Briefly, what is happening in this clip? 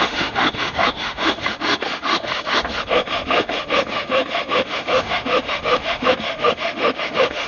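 A bow saw cutting through a wooden plank by hand, in quick, even back-and-forth strokes.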